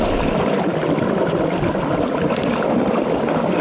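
Steady rushing, gurgling sound of moving water, with a few faint clicks.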